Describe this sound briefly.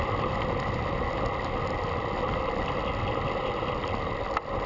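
Steady rush of wind buffeting a handlebar-mounted camera on a road bike moving at speed, mixed with road noise.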